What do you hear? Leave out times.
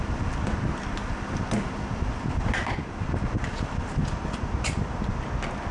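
Plastic storage tote's lid being unlatched and lifted off.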